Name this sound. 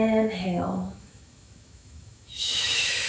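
breathing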